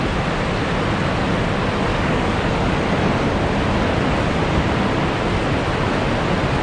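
Steady, even rush of a large waterfall's falling water, heaviest in the low end, with no breaks.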